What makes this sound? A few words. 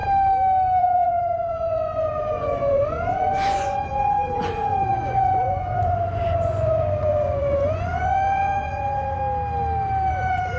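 siren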